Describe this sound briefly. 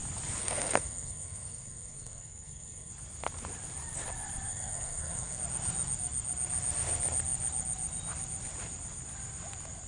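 Night insects, crickets, trilling in a steady, fast-pulsing high-pitched chorus, faint overall.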